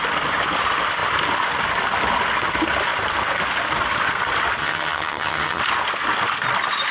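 Rainwater pouring into an open storm drain, a steady rushing and gurgling. From about five and a half seconds in, a few sharp metallic clicks come from a metal grabber tool knocking in the drain opening.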